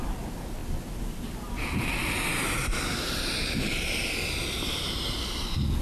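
A man's slow, audible breath while he holds a yoga pose: one long hiss of air lasting about four seconds, beginning about a second in, over a faint low room rumble.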